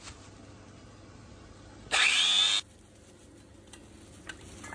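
Electric spice grinder with a stainless steel pot running loud for under a second, grinding coriander seeds, then cutting off abruptly about halfway through. A couple of faint clicks follow.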